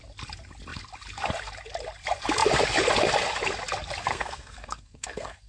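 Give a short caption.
Splashing and sloshing in shallow, reedy margin water, in irregular bursts.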